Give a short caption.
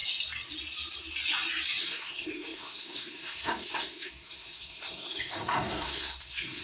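Food frying in hot oil in a wok: a steady sizzle, with the occasional knock and scrape of a spatula against the pan.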